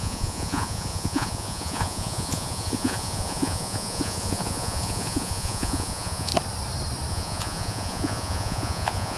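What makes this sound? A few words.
horse hooves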